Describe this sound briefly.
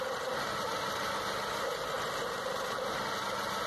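2006 Dodge Stratus four-cylinder engine idling unevenly with a misfire while the number-four spark plug wire is pulled off; the engine falls off, showing that cylinder is firing properly.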